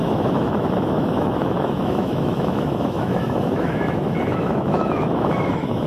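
Steady rushing of surf breaking on a sand beach, mixed with wind buffeting the microphone.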